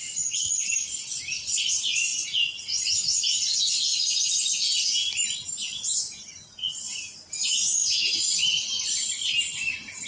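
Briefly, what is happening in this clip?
Many small songbirds chirping and twittering in bouts with short pauses, the soundtrack of a bird video played through a television's speakers, with a few faint clicks.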